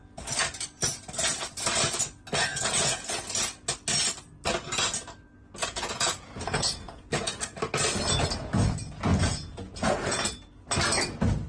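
Metal cutlery and tableware clinking and clattering in a quick run of short knocks and rattles, with brief pauses, as a spoon is sought out and handled.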